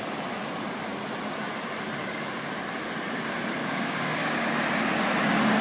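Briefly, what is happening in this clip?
Steady rushing outdoor noise of road traffic.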